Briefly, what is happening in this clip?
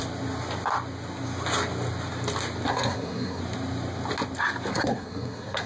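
Scattered knocks and clatter from handling parts on a wooden workbench as a 1/10-scale RC monster truck and its motor-and-transmission assembly are set down and moved.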